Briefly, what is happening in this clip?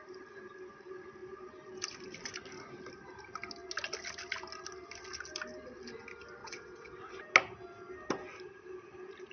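Cracked wheat being pushed by hand out of a plastic tub into a pot of tomato-based liquid, landing in a series of short wet splashes.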